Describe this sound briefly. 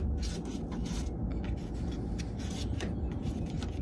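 Hand handling a plastic dryer vent hood: rubbing and scraping.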